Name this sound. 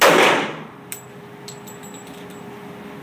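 pistol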